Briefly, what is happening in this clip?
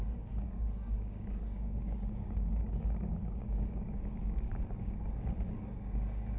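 Cabin noise inside a 2011 Subaru STI at about 40 mph with the windows closed and the air conditioning on: a steady low rumble of engine and road.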